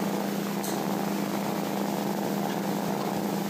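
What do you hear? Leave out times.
Kittens purring steadily and faintly while suckling, with a few soft ticks.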